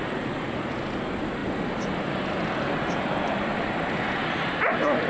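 Distant, steady jet engine noise from a Boeing 777 freighter taxiing on the runway. Near the end, a short, louder call of three quick pitched sounds rises above the engine noise.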